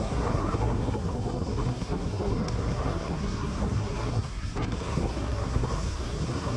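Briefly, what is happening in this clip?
Wind buffeting the microphone of a camera on a mountain bike ride, with the rumble of fat-bike tyres rolling over a dirt trail. The noise stays steady.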